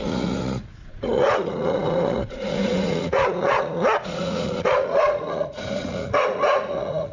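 Small dog barking in a quick, irregular run of barks, amplified through a sound system's loudspeakers.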